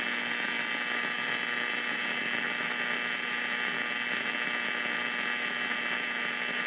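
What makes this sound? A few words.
hum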